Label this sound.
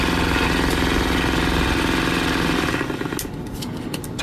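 paint mixer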